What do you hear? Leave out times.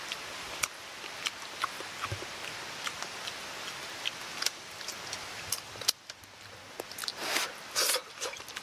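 Close-up chewing and lip-smacking of someone eating a soft, half-cooked duck-egg omelette: irregular wet smacks and clicks over a steady background hiss.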